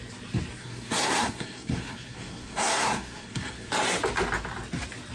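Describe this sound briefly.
Cotton fabric and thick quilt batting rustling and sliding over a cutting mat as a pinned quilt is handled, in about five rough swishes with a few faint knocks between them.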